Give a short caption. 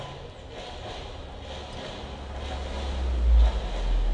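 A kitten eating rice off a plastic sheet, with faint chewing and plastic rustling.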